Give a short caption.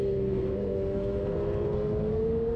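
Race motorcycle engine heard from on the bike at racing speed, its pitch falling as the bike slows for the corners and rising out of them.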